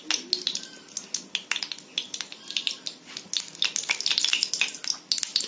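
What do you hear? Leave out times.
Ghee melting into hot oil in a kadai, sizzling and crackling with many irregular sharp pops as the oil heats.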